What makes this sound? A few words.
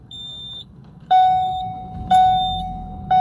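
car chime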